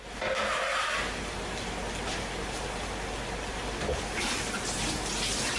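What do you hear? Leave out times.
Olives frying in tomato paste in a pan, a steady sizzle, broken by several short clatters and scrapes of utensils against the pan as chopped tomato is added.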